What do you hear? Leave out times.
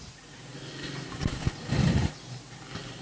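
A short spoken 'yeah'.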